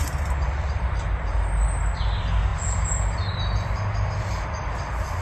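Steady low rumble of outdoor background noise with a few faint, short bird chirps about one and a half to two and a half seconds in.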